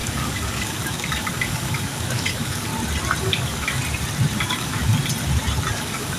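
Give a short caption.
Steady rain falling, with many scattered drips and small splashes ticking over an uneven low rumble.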